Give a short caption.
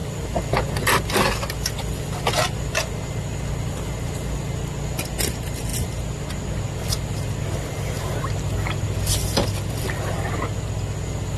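Scattered light clicks, taps and scrapes of hands working at a metal gutter and its perforated metal guard.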